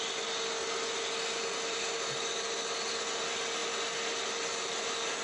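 Hot-air gun blowing steadily with a faint steady hum, heating ABS plastic to soften it so the warped part can be bent back into place. The sound eases slightly near the end.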